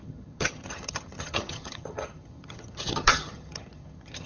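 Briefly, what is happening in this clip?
Small metal parts of a Monroe Model K mechanical calculator clicking and clattering as they are handled and set down on a tabletop. There are scattered light clicks.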